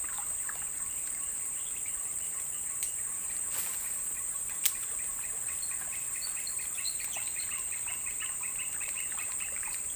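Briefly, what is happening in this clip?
Steady high-pitched drone of tropical forest insects, with a rapid pulsed trill in two long stretches and a few isolated sharp clicks.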